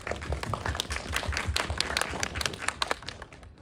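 Audience applause: many hands clapping together, thinning out and fading in the last second.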